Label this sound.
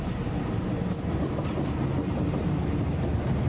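train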